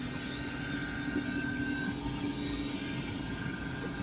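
Steady hum of industrial plant machinery, with a low drone and a faint higher whine above it.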